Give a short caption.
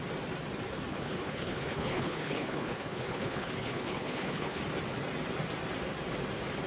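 Heavy rain pouring onto a veranda roof, a steady, even rush of water with no single drops standing out.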